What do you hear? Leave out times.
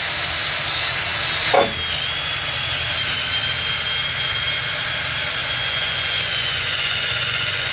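Cordless drill spinning a wire brush against the cylinder top of a golf cart engine, scrubbing the metal clean. It makes a steady high whine that shifts in pitch as the speed changes.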